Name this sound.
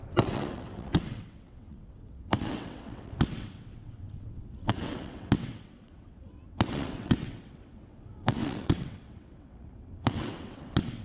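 fireworks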